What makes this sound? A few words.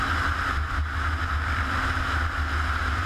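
motorcycle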